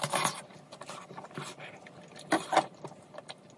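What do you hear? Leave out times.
Tteokbokki being eaten with chopsticks: faint, scattered clicks and short scrapes of chopsticks against plastic bowls, with soft chewing in between.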